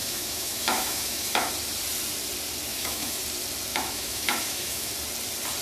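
Paneer cubes sizzling steadily as they shallow-fry in hot oil in a nonstick pan, with a few sharp taps and scrapes of a slotted metal spatula against the pan as the pieces are flipped to brown the other side.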